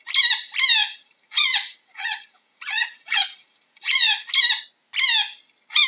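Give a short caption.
Chinchilla calling.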